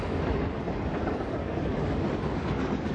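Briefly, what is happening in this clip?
Canadian Pacific freight train's cars rolling past at close range, a steady rumble with the wheels clattering over the rail joints.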